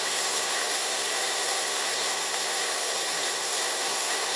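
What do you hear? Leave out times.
Warner & Swasey M4630 No. 3 ram-type turret lathe running under power.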